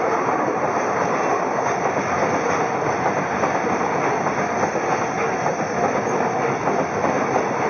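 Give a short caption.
EF81 electric locomotive passing close by with a long container freight train, the wagons' wheels clattering over the rail joints in a steady rush of rail noise.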